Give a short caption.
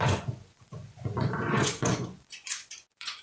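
Plastic K'nex rods and connectors clacking and rattling as they are handled and fitted together, in irregular bursts with short gaps between them.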